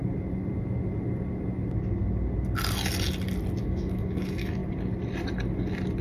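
Crunchy bite into a panko-crusted deep-fried kimbap piece about two and a half seconds in, followed by crunching as it is chewed.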